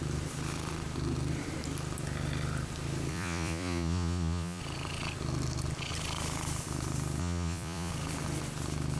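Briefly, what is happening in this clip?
Domestic cat purring steadily and close up: a continuous low purr with a couple of brief breaks.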